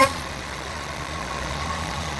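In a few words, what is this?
fire truck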